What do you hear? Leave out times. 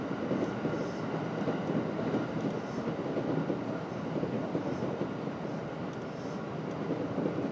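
JR West 227 series electric train running on the line, a steady rumble of wheels on rail heard from inside the train.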